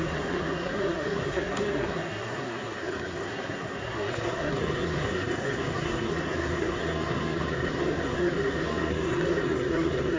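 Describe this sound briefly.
Diesel engine of a Mercedes-Benz HLF 20 fire engine idling steadily.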